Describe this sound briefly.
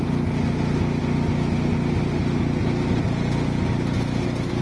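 A small engine-driven indigo sorting machine running steadily at a constant pitch as harvested indigo is fed through to separate the leaves from the stems.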